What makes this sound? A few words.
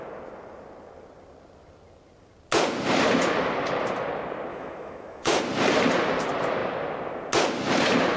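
rifle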